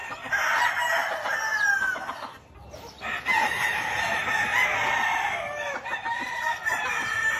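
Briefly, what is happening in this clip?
Gamecocks crowing over one another with clucking, a near-constant din of overlapping calls from many birds. It drops out for a moment a few times.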